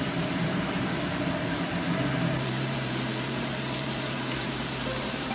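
Tap water running steadily from a kitchen faucet into a plastic colander in a stainless-steel sink, starting abruptly about halfway through, with a short knock near the end.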